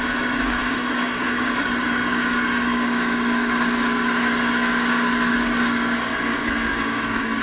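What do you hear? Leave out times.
Motorcycle engine running at steady highway cruising speed, heard from a camera mounted on the bike, with constant wind and road rush.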